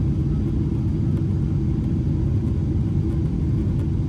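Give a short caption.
Boeing 777-300ER's GE90 engines and rushing air heard as a steady, loud, low rumble with a faint even hum, unchanging throughout: the aircraft at high thrust after takeoff.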